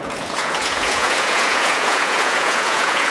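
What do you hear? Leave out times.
Audience applauding after a joke.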